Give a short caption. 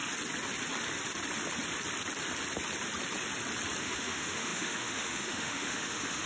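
Flooded woodland creek running high, its water rushing and splashing steadily over a series of small rocky drops.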